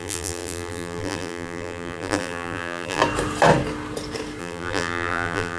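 A crisp seeded cracker set down on a ceramic plate: a few light clicks and one sharp clack about three and a half seconds in, over a faint steady hum.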